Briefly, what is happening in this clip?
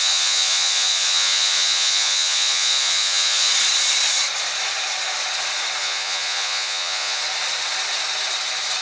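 Sawmill band saw running and ripping a timber beam lengthwise.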